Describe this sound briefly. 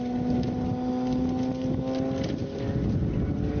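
Propeller-driven aerobatic plane flying overhead, its engine and propeller droning steadily.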